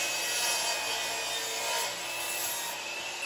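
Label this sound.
miter saw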